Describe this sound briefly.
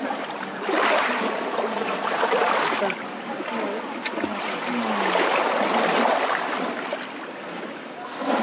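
Ocean surf.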